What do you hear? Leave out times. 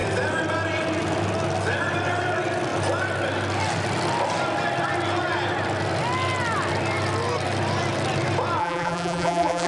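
Several demolition derby cars' engines revving hard at once, a continuous loud din.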